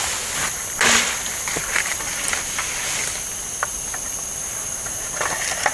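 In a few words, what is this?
machete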